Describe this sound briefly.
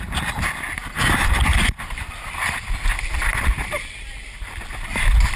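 A person crawling through a corrugated plastic pipe: irregular scuffs, scrapes and knocks of body and camera against the ribbed walls.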